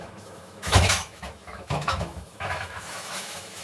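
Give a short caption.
Irregular knocks and bumps of objects being handled.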